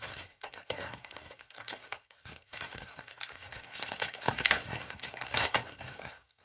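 A mailer package crinkling and tearing as it is opened by hand, in irregular rustling bursts, loudest about four and a half seconds in.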